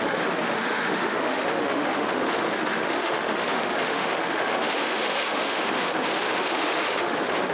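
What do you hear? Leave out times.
Auto-rickshaw under way at speed: its small engine running, with wind and road noise buffeting the microphone in a loud, steady rush.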